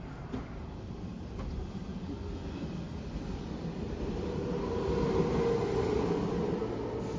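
Electric subway train rumbling along the tracks, heard from the platform edge; the noise swells to a peak about five seconds in and then eases off.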